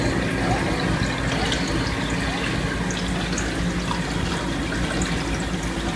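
A running 90-gallon reef aquarium: water trickling and splashing steadily, with small drips and a low, steady pump hum underneath.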